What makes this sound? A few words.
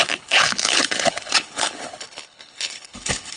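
dry leaves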